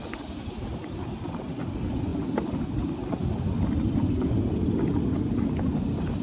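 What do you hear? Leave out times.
Steady high-pitched insect chorus, with a walker's footsteps on a dirt-and-gravel trail and a low rumble underneath.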